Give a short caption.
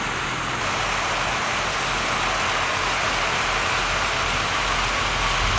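00-gauge model trains running on the layout.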